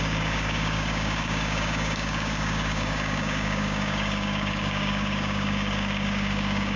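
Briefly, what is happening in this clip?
Kubota B7100's three-cylinder diesel engine is started.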